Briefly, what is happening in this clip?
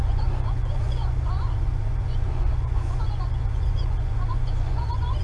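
A steady low hum throughout, with faint, indistinct voice-like sounds drifting over it.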